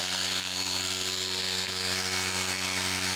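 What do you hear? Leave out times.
Worx Hydroshot Nitro 56-bar cordless pressure washer running: the pump motor's steady hum with the hiss of water spraying from a wheeled water-broom attachment turned over to spray upward.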